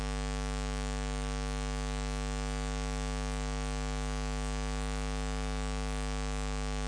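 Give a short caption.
Steady electrical mains hum with a stack of overtones over faint hiss, unchanging throughout.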